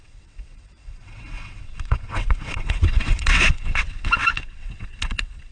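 Rustling and handling noise close to the microphone, starting about one and a half seconds in, with a quick run of sharp clicks and knocks and a brief high chirp a little past the middle.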